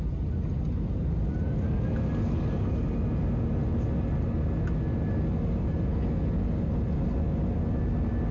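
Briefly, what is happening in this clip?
Airbus A320-family jet airliner's engines heard from inside the cabin.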